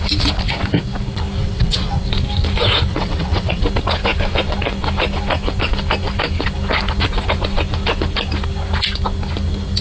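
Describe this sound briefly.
Close-miked eating sounds: wet chewing and lip smacking on wide glass noodles from a spicy hot-pot broth, with a few louder slurps as noodles are drawn in. A steady low hum runs underneath.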